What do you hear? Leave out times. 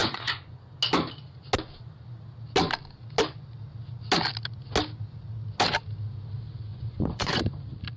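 A doorbell camera being struck over and over with a long object, heard through the camera's own microphone.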